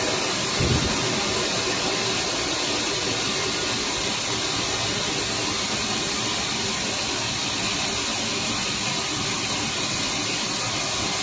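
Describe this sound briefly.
Bodor laser tube cutter's cutting head cutting a 10 mm stainless steel tube, giving a loud, steady hiss of the gas jet. A few faint low knocks come and go under it.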